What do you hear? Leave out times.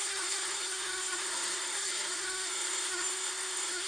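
Cordless drill spinning a hard-bristled wire wheel against a copper ingot clamped in a vise: a steady whir with a hiss of bristles scrubbing the metal.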